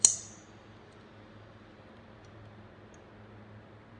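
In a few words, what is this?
screwdriver on lock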